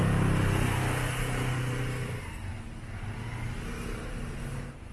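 A motor vehicle passing close by on the street, its engine loudest about the start and fading away over the next couple of seconds, leaving a lower steady traffic hum.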